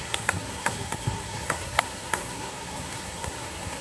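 Table tennis balls clicking off paddles and tables in rallies, a quick irregular series of sharp ticks that thins out after about two and a half seconds.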